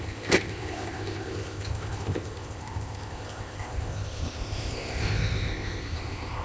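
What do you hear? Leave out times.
Boeing 737 MAX 8 airliner's CFM LEAP-1B jet engines on approach.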